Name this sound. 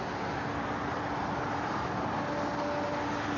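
turboprop aircraft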